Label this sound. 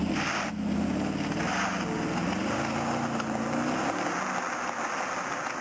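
car engine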